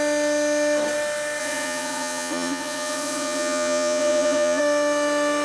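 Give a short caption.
CNC rotary engraving machine's spindle whining steadily as its cutter engraves a plastic label plate.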